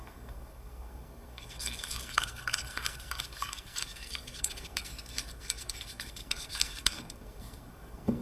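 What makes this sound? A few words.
pump cylinder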